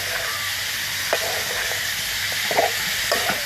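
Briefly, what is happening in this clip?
Metal spatula scraping and knocking against a steel kadai as masala is stirred in hot oil, over a steady sizzle.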